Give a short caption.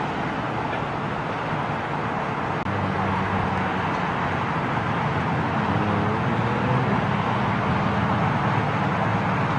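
Airport ground noise.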